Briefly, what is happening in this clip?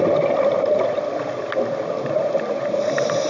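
Scuba regulator breathing heard underwater.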